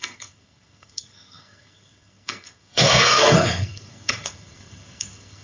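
A person coughs once, loudly, about two and a half seconds in, the sound fading over about a second. A few faint, short clicks come before and after.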